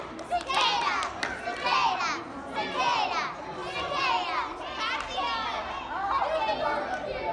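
A group of children shouting and cheering excitedly, many high-pitched voices overlapping, with some hand clapping.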